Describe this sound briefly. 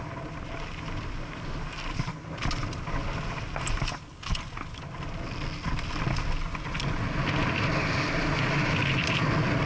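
Mountain bike riding a dirt trail: a steady rush of tyre and wind noise that swells and fades, broken by frequent sharp clicks and rattles from the bike over bumps.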